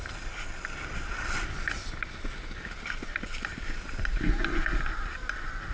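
A plastic saucer sled being dragged over snow, its hull hissing across the surface, with footsteps crunching in the snow at an uneven pace. A short low rumble comes about four seconds in.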